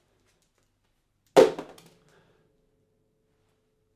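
A single sharp hit about one and a half seconds in that dies away within half a second, leaving a faint steady tone ringing on.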